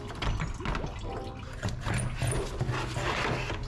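Irregular knocks, clinks and rattles of the engine-driven cooling fan and water pump pulley being worked loose and lifted out of the engine bay by hand.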